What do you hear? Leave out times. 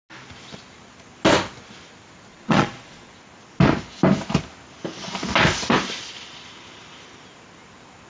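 Paperback books being set down and handled on a tabletop: a series of sharp knocks.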